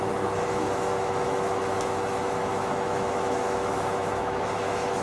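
Steady room hum with several held tones, even in level throughout.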